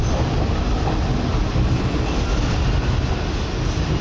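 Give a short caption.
Kominato Railway diesel railcar running along the line, heard from inside the passenger cabin: a steady, loud rumble of engine and wheels on the rails.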